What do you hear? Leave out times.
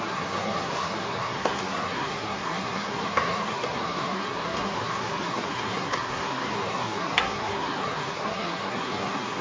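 Steady rushing kitchen noise, with a few light knocks of a wooden spoon against a large stainless steel stockpot as a meat sauce is stirred.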